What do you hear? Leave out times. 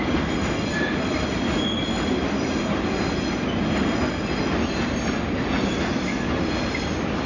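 Freight train of covered wagons rolling past, wheels clicking steadily over rail joints, with several brief high flange squeals.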